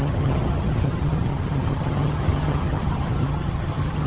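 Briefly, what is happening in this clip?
Steady wind rumble on a car-mounted action camera's microphone, mixed with the road and tyre noise of the car driving along.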